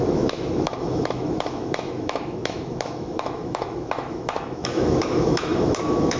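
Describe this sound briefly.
Hand hammer blows on a steel wok blank being dished into a hollow in a wooden stump.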